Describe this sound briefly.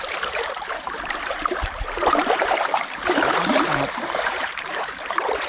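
Small wind-driven waves lapping and splashing against a gravel lakeshore, a steady irregular wash with no let-up.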